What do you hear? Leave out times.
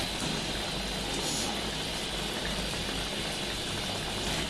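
Spiced curry gravy simmering in an aluminium pot, a steady bubbling hiss, as fried green-banana koftas are set into it by hand, with a few faint clicks.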